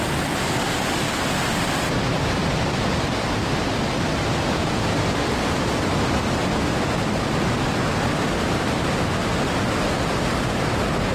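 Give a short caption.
Waterfall rushing steadily.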